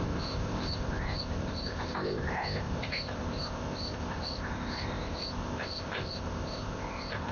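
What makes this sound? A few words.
cricket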